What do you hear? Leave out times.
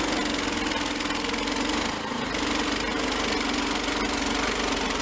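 Toro Snowmaster 724 QXE single-stage snowblower's four-stroke engine running under load as its auger chews through deep, heavy, refrozen snow and throws it. The engine note rises and falls as the load changes.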